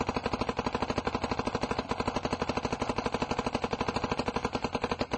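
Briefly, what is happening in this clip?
Smart Parts Shocker NXT paintball marker firing in long, fast strings of shots.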